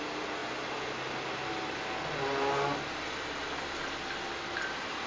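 Diesel train engine idling at the platform, a steady hum with a low tone. A brief higher-pitched note sounds about two seconds in.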